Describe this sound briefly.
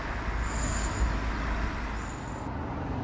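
Outdoor road ambience: traffic on a seafront road, with a low rumble of wind on the microphone.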